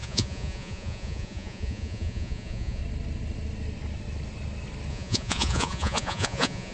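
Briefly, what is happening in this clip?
A car engine running steadily at low speed.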